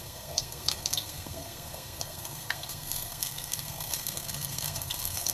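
Batter-coated spinach leaf fritters (palak pakoras) frying in hot mustard oil in a kadai: a steady sizzle with scattered small pops and crackles.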